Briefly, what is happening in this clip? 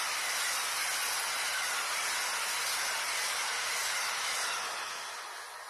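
Amtrak electric passenger train passing at speed.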